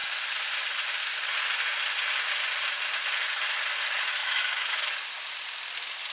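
Steady rushing cockpit noise of a Jabiru-engined Europa XS light aircraft, airflow with the engine throttled back to idle, as it floats in ground effect during the landing flare. The noise eases a little about five seconds in.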